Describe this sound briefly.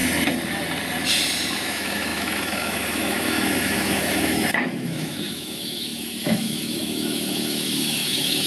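WD Austerity 2-10-0 steam locomotive standing with steam hissing steadily from below the cab.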